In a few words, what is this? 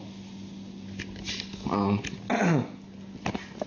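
voice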